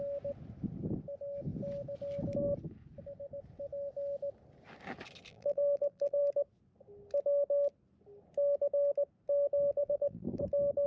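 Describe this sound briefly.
Morse code (CW) on a small QRP ham radio transceiver: one steady-pitched tone keyed on and off in dots and dashes.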